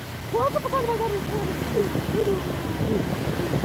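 Motorcycle engine running steadily under way, with wind buffeting the microphone. From about half a second in, a man's voice calls out over it without clear words.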